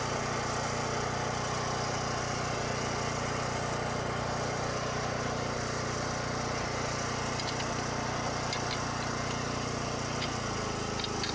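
Small portable petrol generator engine running steadily, its note stepping slightly lower about ten and a half seconds in. A few faint light ticks come through in the second half.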